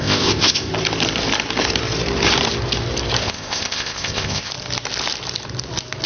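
Shiny plastic gift wrapping crinkling and rustling in irregular bursts as hands pull and tear it open around a ribbon bow.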